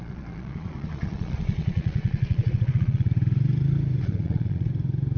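Small motorcycle engine passing close by on a steel bridge deck. Its fast pulsing beat swells to its loudest about two to three seconds in, then settles into a steady low drone.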